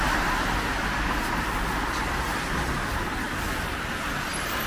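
Steady low rumble of street noise, like distant road traffic, easing slowly in level.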